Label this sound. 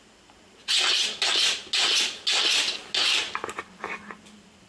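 dog breathing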